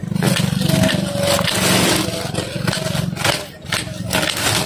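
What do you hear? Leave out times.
Dry undergrowth being pushed through and handled: irregular sharp cracks and snaps of twigs and dry leaves, with a few longer bursts of rustling.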